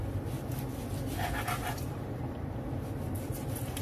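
Chef's knife slicing through morcilla (black pudding) on a plastic cutting board, with faint scraping and soft cuts over a steady low hum.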